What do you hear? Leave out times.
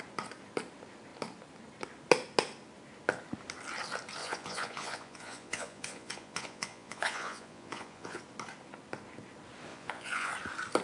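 A metal utensil stirring and mashing a soft camembert cheese spread in a metal bowl, with irregular clicks and scrapes of metal on metal as the paprika is worked in.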